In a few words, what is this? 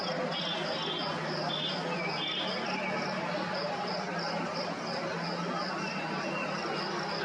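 cricket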